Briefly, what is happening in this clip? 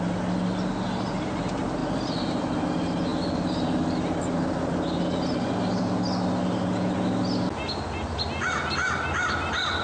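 A flock of songbirds calling, evening grosbeaks among them: many short high chirps and call notes.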